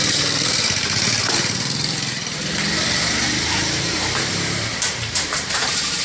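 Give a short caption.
A motor vehicle engine running in the street, mixed with the rustle and knocks of a plastic trash bag being handled.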